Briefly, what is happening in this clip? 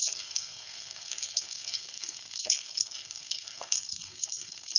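Hot oil sizzling and crackling around batter-coated bread-paneer pakora balls deep-frying in a kadhai: a steady fizz with many small sharp pops.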